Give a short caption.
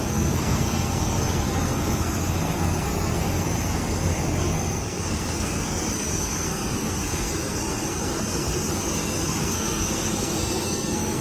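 Airport apron bus running, a steady engine and road rumble heard from inside the bus.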